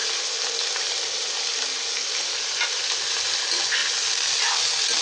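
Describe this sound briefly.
Raw potato sticks, wet from soaking water, sizzling steadily as they hit hot mustard oil in an aluminium kadai, with a steel spoon clinking against the pan now and then as they are stirred.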